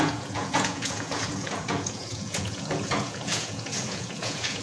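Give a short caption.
Banana spring rolls (turon) frying in hot oil with caramelizing brown sugar in a pan: a steady sizzle full of small, irregular crackles and pops.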